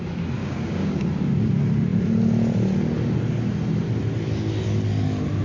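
Motor-vehicle engine running nearby in road traffic, a steady low hum that swells about one and a half seconds in and stays level.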